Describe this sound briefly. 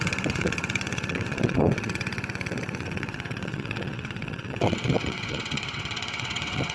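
Motor Sich MB-9E walk-behind tractor engine running steadily under load as it tows a harrow, fading as the machine moves away. A few brief knocks stand out.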